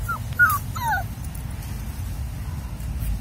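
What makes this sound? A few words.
puppy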